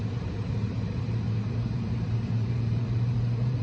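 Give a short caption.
Cessna 206H Stationair's six-cylinder Lycoming IO-540 engine and propeller droning steadily in cruise-descent, heard from inside the cabin.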